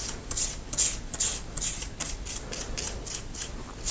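A stiff paintbrush scrubbing weathering powder into grooved styrene plastic card makes a faint, scratchy swish with each short stroke, about two or three strokes a second.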